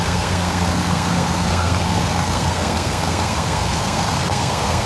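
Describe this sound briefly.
Steady rain falling, an even hiss, with a low steady hum underneath and only a few faint clicks.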